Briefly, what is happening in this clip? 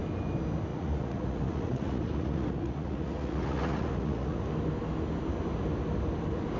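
Prague metro 81-71M train heard from inside the car as it pulls out of the station.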